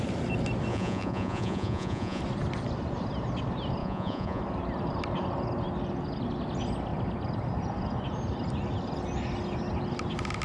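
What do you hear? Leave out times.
Outdoor riverside ambience: a steady low rumble with a faint constant hum under it, and scattered faint bird chirps.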